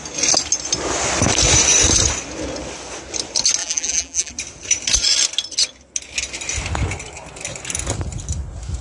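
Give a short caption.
Metal via ferrata carabiners clinking against each other and the steel safety cable, with scattered scuffs and rustles of steps on rock and dry leaves.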